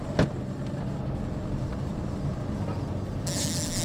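A motorboat under way: a steady rumble of engine and hull, with one sharp knock about half a second in. A loud hiss joins near the end.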